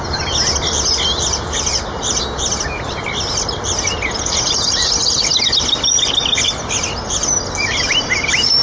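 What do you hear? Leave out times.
Eastern bluebird fledglings begging with many short, high chirps and quick trills that come in thicker bursts several times.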